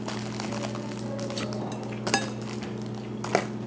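Dishes and cutlery clinking and clattering on a meal table, with clear plastic wrap being handled. There are five or six sharp clatters, spaced irregularly, over a steady low hum.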